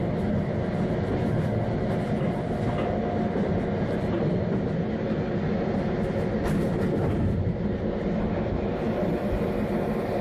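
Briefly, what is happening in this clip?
Electric passenger train running along the track.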